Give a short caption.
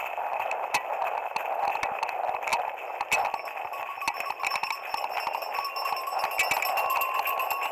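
Running on a gravel track: a steady rush of jostling and wind noise with many sharp clicks from footsteps and trekking-pole tips striking the ground.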